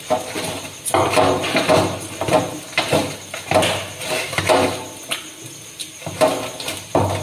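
Steel pot knocking and clinking as hands work food inside it: irregular sharp clinks, roughly two a second, some with a short metallic ring.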